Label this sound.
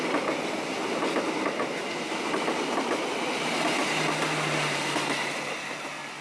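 train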